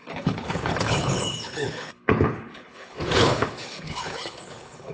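Metal scraping and squeaking as the left brake assembly of a Ford 3000 tractor is worked back and forth onto its keyed shaft, in several rough strokes with a brief squeal in the first two seconds.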